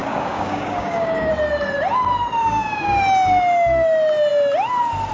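Ambulance siren sounding as the ambulance drives by, its tone sliding slowly down and then sweeping quickly back up, over and over about every three seconds.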